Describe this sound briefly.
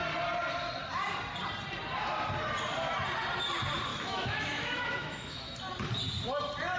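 Basketball game in a gym: crowd and player voices with a ball bouncing on the hardwood, echoing in the hall.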